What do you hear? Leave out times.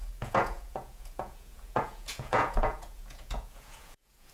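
Craft knife cutting through the edges of thin wooden trim strips on a wooden model ship's stern: a run of irregular short clicks and scrapes.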